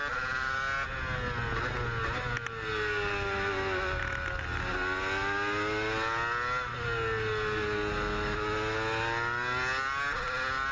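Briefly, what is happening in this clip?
Mercedes Formula One car's engine heard from the cockpit, driven gently on an installation lap: the revs climb and drop again and again through gear changes and corners.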